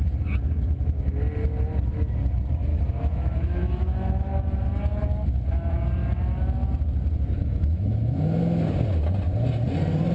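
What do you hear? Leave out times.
1973 Chevrolet Camaro's engine heard from inside the cabin.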